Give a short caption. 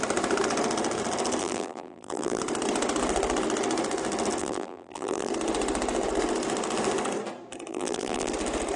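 Dake power hammer with linear shrinking dies pounding sheet metal at a fast, steady rate.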